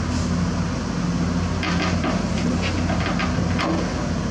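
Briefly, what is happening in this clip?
Hyundai Robex 220-9SH crawler excavator's diesel engine running steadily as the machine crawls up steel ramps onto a truck bed.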